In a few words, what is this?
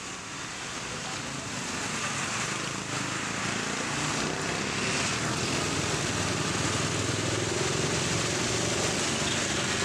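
bus engine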